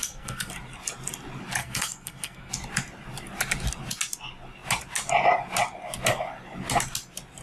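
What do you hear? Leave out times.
Computer keyboard typing: a run of irregular key clicks, coming in quick bursts with short pauses between them.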